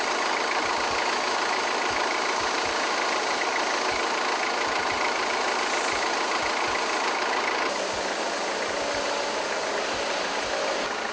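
Engine of a Tailift Z-Series internal-combustion counterbalance forklift running steadily, a little quieter from about seven and a half seconds in.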